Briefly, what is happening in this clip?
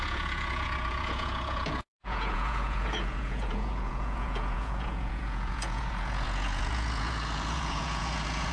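1937 Allis-Chalmers Model M crawler's 4.9-litre four-cylinder petrol/TVO engine idling steadily.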